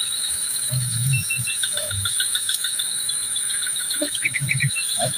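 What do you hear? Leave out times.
A steady chorus of insects, a continuous high-pitched buzz at two pitches that holds unchanged throughout, with a few faint low sounds now and then.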